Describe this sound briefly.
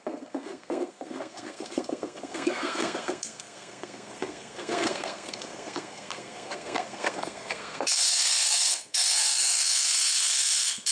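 Compressed air from a blow gun hissing through a coffee maker's clogged plastic water tube and heating element, blown back through to clear rusty deposits.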